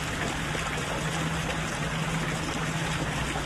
Märchenbrunnen (fairy tale fountain) at Von-der-Schulenburg-Park, Neukölln, Berlin
23 August 2012, ~20:00